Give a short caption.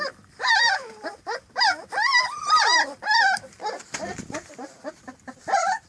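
Akbash puppies whining and yelping: many short, high-pitched cries that bend in pitch, coming in clusters with brief lulls between.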